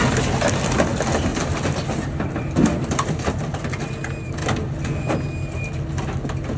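Caterpillar excavator's diesel engine running steadily while its bucket presses a pickup truck down onto a minivan's crushed roof, with scattered cracks, knocks and brief high squeals from the loaded car bodies.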